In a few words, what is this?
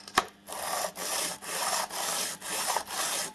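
sandpaper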